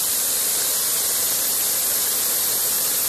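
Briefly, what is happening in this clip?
Homemade gas turbine jet engine built from a turbocharger, running steadily: a loud, even rushing roar with a thin high whine from the spinning turbine.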